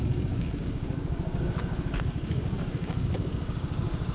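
Small motor scooter engine running at low speed, a steady low putter as the scooter rolls slowly along. A couple of faint clicks come about two seconds in.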